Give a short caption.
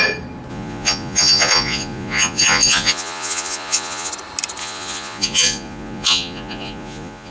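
Metal parts of a three-jaw lathe chuck assembly, the chuck body, an aluminium mounting plate and metal handles, clinking and knocking against a perforated steel table as they are handled and fitted together. Several sharp clinks, some with a short high ring.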